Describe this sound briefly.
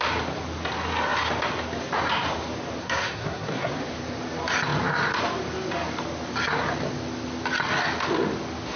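Long metal stirring paddle scraping and clanking against the sides and bottom of a large aluminium cooking pot as a big batch of diced potatoes and radish pods is stirred, over a steady low hum.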